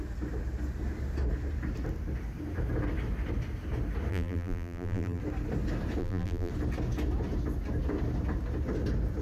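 Open-air sightseeing tram with linked passenger cars running along: a steady engine hum and road rumble, with scattered rattles and clicks from the open car frames.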